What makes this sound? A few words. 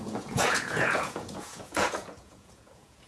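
raccoon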